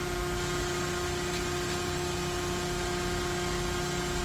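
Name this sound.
CNC machine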